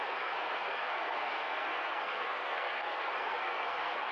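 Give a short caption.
Shallow stream running over rocks among ice and snow: a steady, even rush of flowing water.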